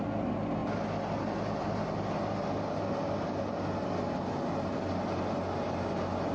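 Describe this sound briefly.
Tractor-PTO-driven wheat thresher running under load as wheat is fed in, with the Fiat tractor's diesel engine underneath.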